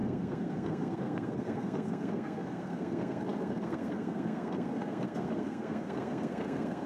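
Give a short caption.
Tram running.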